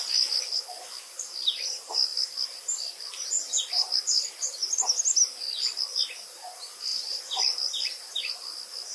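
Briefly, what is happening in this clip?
Forest ambience: many small birds chirping in short, high calls over a steady, high-pitched insect drone.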